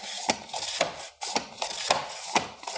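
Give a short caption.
Pull'n Slice mandoline cutting a potato into French fries.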